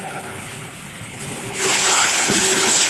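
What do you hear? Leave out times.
Metal spoon stirring and scraping masala as it fries and sizzles in a steel pan over a wood fire.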